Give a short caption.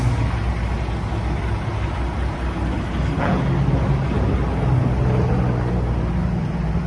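Diesel engine of a Peterbilt 579 semi tractor idling steadily.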